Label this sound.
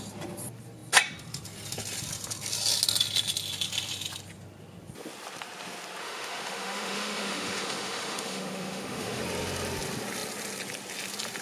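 car engine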